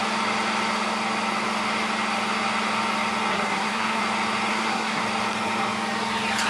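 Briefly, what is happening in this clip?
Steady low hum and whir of running bench equipment.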